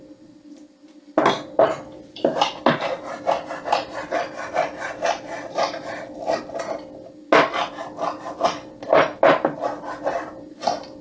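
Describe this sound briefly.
Kitchen knife chopping and dicing conch meat on a wooden cutting board.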